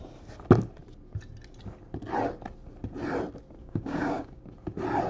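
A single knock as the cardboard boxes are pushed together, then a box cutter slicing along the sealed foil trading card boxes: four scraping strokes about a second apart, one per box.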